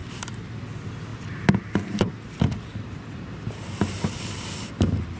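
Handling noise of a camera being moved and set down on a hard surface: a run of sharp knocks and taps a couple of seconds in, a short hiss, then a heavier thump about five seconds in.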